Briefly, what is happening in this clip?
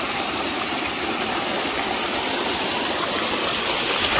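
Steady rush of a shallow river flowing over rocks.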